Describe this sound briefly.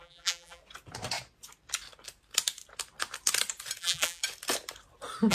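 Hard shell of cooked slipper lobster tails being cracked and peeled apart by hand, close to the microphone, with chewing of the meat. Irregular sharp crackles and clicks run throughout.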